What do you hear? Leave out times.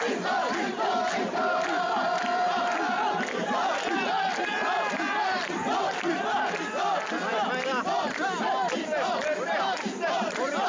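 Dozens of mikoshi bearers shouting their carrying call over and over while shouldering the portable shrine, many voices overlapping in a quick repeated rhythm, with a few longer drawn-out calls in between.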